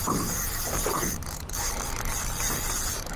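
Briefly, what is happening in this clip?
Spinning fishing reel being cranked, its gears whirring.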